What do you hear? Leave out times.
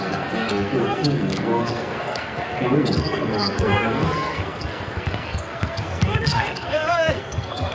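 Basketball dribbled on a hardwood court, with sneakers squeaking in short high chirps over the murmur of an arena crowd.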